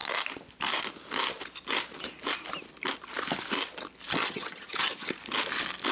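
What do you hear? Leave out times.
Two people chewing crisp lettuce salad close to the microphone: a dense, irregular run of crunching bites and wet mouth sounds.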